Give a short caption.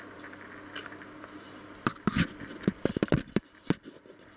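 Eggs, ham and cheese frying in a pan on the hob: a low, steady sizzle with faint crackles.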